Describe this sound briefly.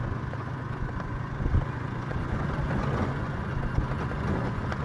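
Vehicle engine running with road noise while driving, heard from inside the vehicle: a steady low hum, broken by a few short knocks.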